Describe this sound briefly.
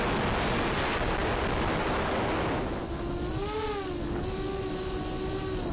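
Brushless motors and unbalanced 5045 bullnose props of a small DIY racing quadcopter whining, heard from the camera mounted on the drone.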